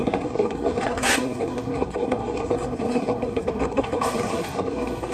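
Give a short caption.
A steady low machine hum throughout.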